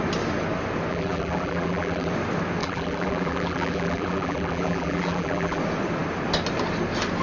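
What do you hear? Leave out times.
Steady hiss of a gas burner and a simmering pan of fettuccine in cream sauce, with scattered sharp clinks of metal tongs against the sauté pan as the pasta is stirred.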